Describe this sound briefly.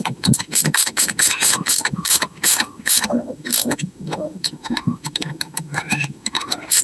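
Socket ratchet wrench clicking in quick runs as the bolts of an engine's cooling fan are tightened onto its hub.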